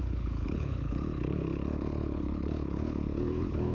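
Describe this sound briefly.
Off-road motorcycle engine running, its revs rising and falling over and over as the throttle is worked.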